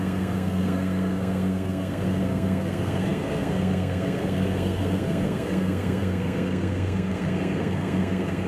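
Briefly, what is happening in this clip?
Kubota combine harvester running steadily: a continuous low engine drone with an even mechanical clatter over it.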